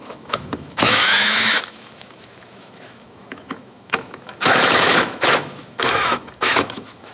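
Cordless drill-driver with a Phillips bit spinning in short runs to back out screws from a plastic grille: one run about a second in, a louder, uneven one about four and a half seconds in, then two brief blips near the end.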